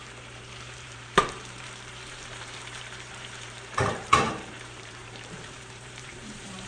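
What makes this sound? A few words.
frying pan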